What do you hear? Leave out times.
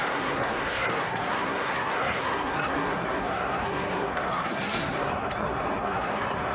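Steady, loud rush of airflow and jet noise picked up by a camera mounted under the wing of a radio-controlled jet in flight.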